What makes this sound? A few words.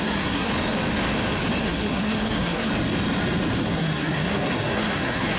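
freight train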